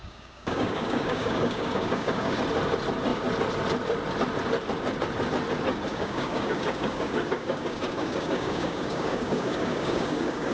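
Rock crusher running with broken ore rattling through its steel feed chute: a dense, steady clatter of rock on steel that starts suddenly about half a second in and cuts out for a moment near the end.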